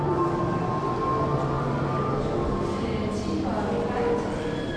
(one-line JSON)
{"title": "Veletrzni palac, PQ exhibition", "date": "2011-06-24 00:20:00", "description": "walk around the Prague Quadrienale exhibition at the Veletrzni palace, where is the National Gallery collection of modern and contemporary art.", "latitude": "50.10", "longitude": "14.43", "altitude": "216", "timezone": "Europe/Prague"}